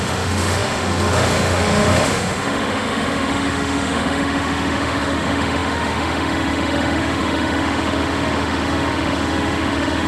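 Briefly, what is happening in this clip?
Interior sound of a 1999 NovaBus RTS's Cummins ISC diesel.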